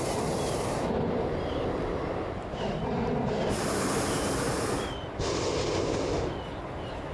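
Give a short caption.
Hot air balloon propane burner firing in repeated blasts, a loud rushing hiss that starts and stops abruptly.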